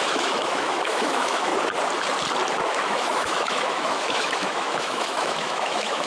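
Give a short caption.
Someone wading briskly through a shallow, gravelly creek riffle: splashing steps and water rushing around the legs, with many small clicks and knocks of stones underfoot.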